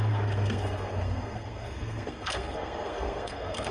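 Small sharp clicks of metal battery-terminal parts being handled and fitted, the loudest about two and a half seconds in, over a low hum that fades away within the first two seconds.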